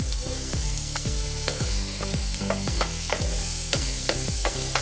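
Chopped onions sizzling in hot oil in a frying pan while a spatula stirs them, scraping and tapping against the pan about three times a second. A low steady hum runs underneath.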